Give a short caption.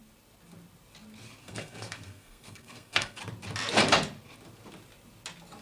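Irregular knocks and clatters.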